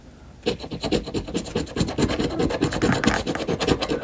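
A large coin scraping the coating off a scratch-off lottery ticket in quick, repeated strokes, starting a little over half a second in.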